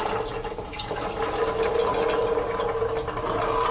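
Soaked chickpeas sliding out of a steel bowl into an aluminium pressure cooker in a steady, wet-sounding rush.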